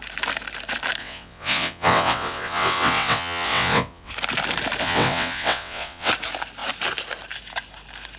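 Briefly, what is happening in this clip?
Cardboard candy box being torn and pried open by hand, close up.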